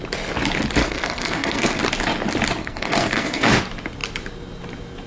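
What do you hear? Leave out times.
LEGO bricks being pulled apart and handled: irregular plastic clicks and snaps with rustling of loose parts.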